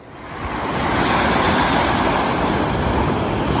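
Sea surf breaking and washing onto a sandy beach, fading in over the first second and then a steady wash of waves.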